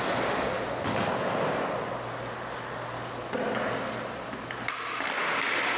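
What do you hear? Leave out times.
Skateboard wheels rolling on a smooth concrete floor in a steady rumble, with a few sharp clacks of the board.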